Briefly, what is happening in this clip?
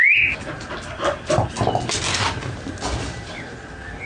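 A dog gives four quick, high, rising yelps in a row while chasing a chicken. Scattered light clicks and scuffles follow.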